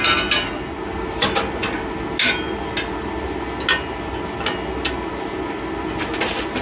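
Sheet steel plates clinking and knocking against a riveted steel frame as they are fitted by hand. A brief metallic ringing comes at the start, the sharpest knock about two and a half seconds in, and a few lighter taps after it.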